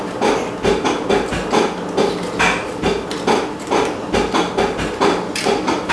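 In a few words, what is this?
plastic clips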